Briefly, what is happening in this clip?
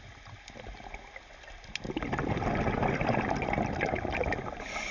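Scuba diver breathing through a regulator underwater.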